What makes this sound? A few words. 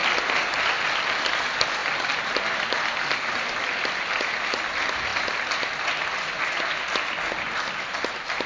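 applause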